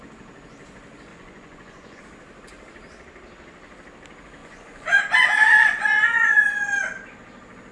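A rooster crowing once, starting about five seconds in and lasting about two seconds, its call dropping in pitch at the end.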